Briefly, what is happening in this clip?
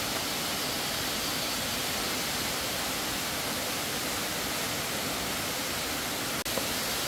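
Steady, even rushing hiss of water.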